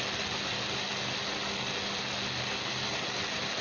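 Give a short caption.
A steady machine hum with a constant hiss under it, unchanging throughout, typical of a kitchen appliance such as a cooktop or fan running.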